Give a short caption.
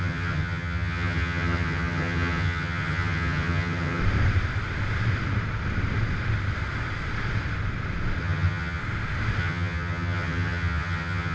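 Skis sliding and scraping over groomed snow during a downhill run, a steady hiss with a low wind rumble on the microphone.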